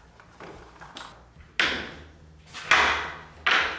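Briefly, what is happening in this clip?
A door being handled: a string of sudden knocks and swishes.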